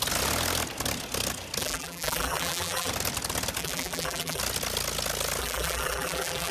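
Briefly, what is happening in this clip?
Propeller aircraft engine running, a steady low drone under a dense rush of noise.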